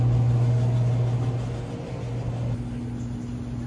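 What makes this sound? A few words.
mechanical hum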